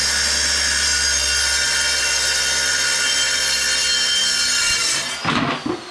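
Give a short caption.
Plunge-cut track saw running along its guide rail through a sheet of plywood, a loud steady whine with the blade cutting.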